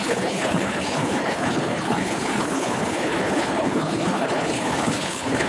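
Rotary die cutting machine with chain feeder running steadily as it processes corrugated board sheets: a loud, continuous mechanical clatter.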